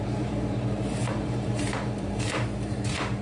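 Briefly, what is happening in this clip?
Kitchen knife cutting through an onion onto a wooden cutting board.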